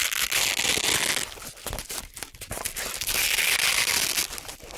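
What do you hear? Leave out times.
Velcro hook-and-loop strips being peeled apart close to the microphone.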